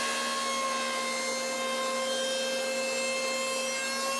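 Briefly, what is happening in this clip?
Table-mounted router with a 2-inch diameter profiling bit running with a steady high whine while it cuts the edge profile on a wooden panel.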